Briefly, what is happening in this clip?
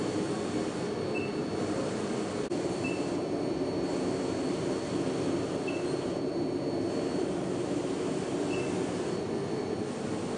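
Large-format UV inkjet printer running: a steady loud machine hum with a faint high whine.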